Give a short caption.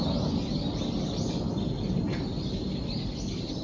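Outdoor garden ambience: a steady low background noise with scattered faint bird chirps.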